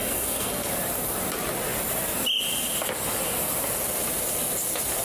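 Steady background din of a busy competition hall, broken by a few sharp knocks and a short high beep about two and a half seconds in.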